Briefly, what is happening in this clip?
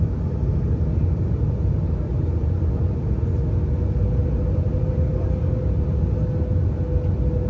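Airbus A320-200 in flight, heard from the passenger cabin.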